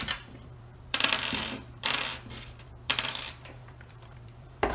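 Small steel screws and metal robot parts clattering as they are dropped and set down on a wooden workbench, in four or five short bursts about a second apart.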